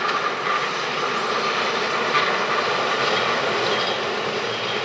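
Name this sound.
train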